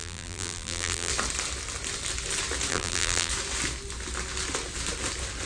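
A subscription box's packaging being opened by hand: cardboard and paper torn, handled and crinkled in a continuous crackling rustle.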